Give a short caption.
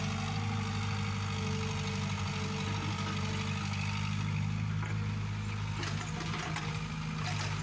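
CAT tracked excavator's diesel engine running steadily as it digs and loads soil, with occasional short knocks and clatters from the bucket and falling earth.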